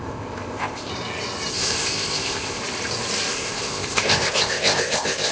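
Hot avocado oil hissing steadily in a wok over a high gas flame. About four seconds in, day-old cooked rice is tipped in and it breaks into a dense crackling sizzle as the rice starts to fry.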